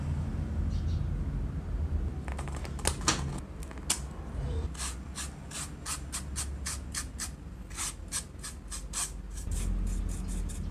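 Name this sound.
radio parts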